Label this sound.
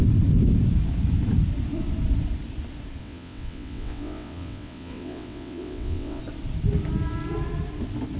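wind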